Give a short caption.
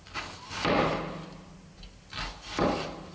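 Chef's knife chopping fresh coconut flesh on a wooden cutting board.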